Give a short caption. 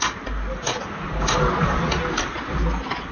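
Light clicks and taps of a rusty pressed-steel toy airplane being handled and set against a wooden workbench, with faint scraping between them.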